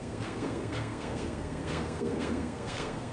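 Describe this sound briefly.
Soundtrack of a projected film heard through room speakers.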